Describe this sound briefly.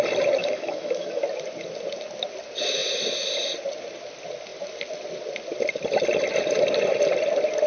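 A scuba diver breathing through a regulator underwater: a short hiss on each inhale.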